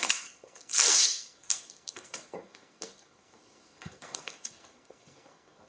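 Clear sticky tape and a paper sail on a milk-carton boat being handled: a loud rasp of tape about half a second in, then short rustles, crinkles and light taps as the tape is pressed down around the base.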